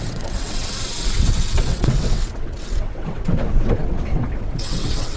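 Wind buffeting the microphone on an open boat at sea, a steady rumble under a rushing hiss that drops away about halfway through and briefly returns near the end.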